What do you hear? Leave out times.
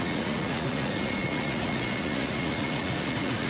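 Ship's engine room with its diesel engines running: a loud, steady mechanical din of humming and rattling, with a faint high whistle held throughout.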